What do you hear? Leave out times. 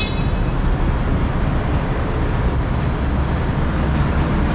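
Steady city street traffic noise.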